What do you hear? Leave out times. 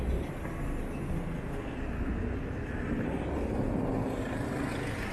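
Street traffic.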